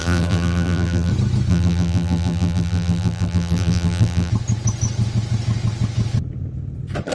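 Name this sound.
motorcycle engine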